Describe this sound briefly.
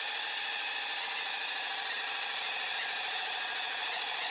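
Graco Ultimate QuickShot cordless airless sprayer's pump motor running while spraying primer: a steady whine over a high hiss.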